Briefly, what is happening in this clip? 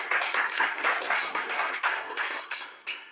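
Applause from a small live audience.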